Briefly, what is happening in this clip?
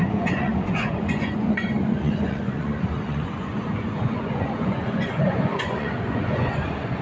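Busy street-stall ambience.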